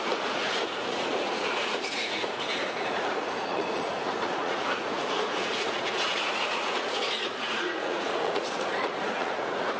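Loaded centerbeam flatcars of a slow freight train rolling by: steady rumble and rattle of steel wheels on the rails, with a few brief wheel squeals.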